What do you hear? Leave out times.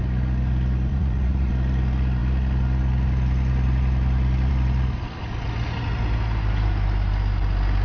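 Ursus 1604 tractor's diesel engine running under load as it pulls a loaded trailer and approaches, growing steadily louder.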